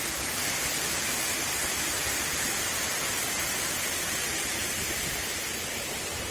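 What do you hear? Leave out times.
Waterfall pouring onto rocks: a loud, steady rush of falling and splashing water.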